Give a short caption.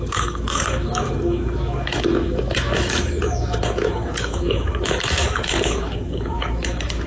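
Chewing and crunching of a Magnum ice cream bar's white chocolate coating with almond pieces.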